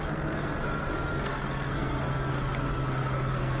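Electric bike motor running steadily under load up a hill: a constant low hum with a faint high whine that comes in about half a second in, over wind and tyre noise.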